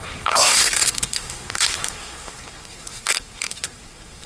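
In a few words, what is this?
campfire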